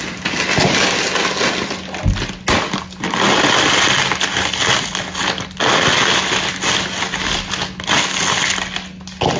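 Crisps crunching and their plastic packets crinkling under a stiletto-heeled boot, in long bursts, with a sharp click about three seconds in.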